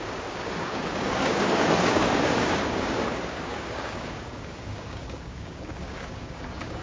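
Ocean surf: a wave washes in, swelling to its loudest about one to two seconds in, then ebbing away to a softer hiss of water.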